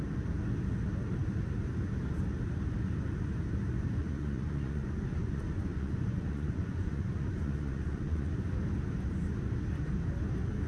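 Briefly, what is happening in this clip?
Steady low roar inside the cabin of a Boeing 787-10 airliner, engine and airflow noise heard from a window seat while the jet descends toward landing.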